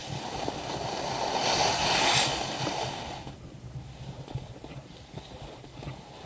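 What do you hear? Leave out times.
Skis sliding and scraping over packed snow during a downhill run, with wind rushing over the microphone.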